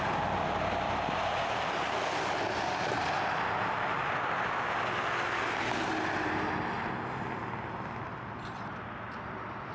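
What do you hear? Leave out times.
Road traffic passing on a highway, cars swelling and fading in turn.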